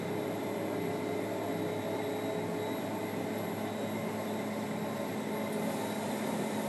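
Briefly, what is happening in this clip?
Technogym commercial treadmill running unloaded at a low belt speed of about 4 km/h: a steady motor and belt hum with a few held tones.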